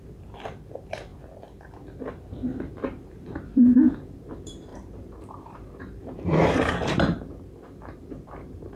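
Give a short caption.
Close-up chewing of crunchy breaded fried fast food, with many short crunches and wet mouth sounds.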